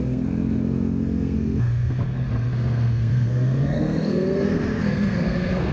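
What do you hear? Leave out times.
Kawasaki Z1000's inline-four engine running under way, still on its stock exhaust.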